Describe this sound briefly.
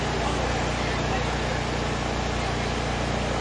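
Walt Disney World Railroad steam train rolling along, heard from aboard.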